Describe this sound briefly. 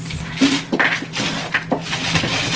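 Kitchen handling sounds: rummaging and clattering bursts with sharp clinks of glassware, a jar and utensils as drink ingredients and a measuring spoon are set out on the counter.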